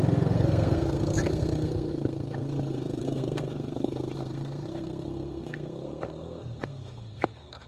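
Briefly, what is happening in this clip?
Small motorbike engine running at low speed along a rough dirt track.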